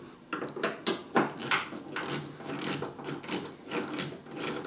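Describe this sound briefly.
Hand screwdriver driving screws into the plastic mounting of a washing machine's new water inlet valve.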